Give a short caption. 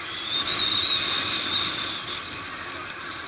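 Street traffic heard from a moving bicycle: continuous road and wind noise with a large SUV close alongside.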